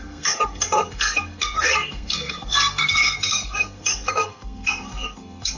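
Metal spoon scraping and knocking against the inside of an aluminium pot as thick mashed vegetables are scraped out into a kadhai: an irregular run of clinks and scrapes, several a second.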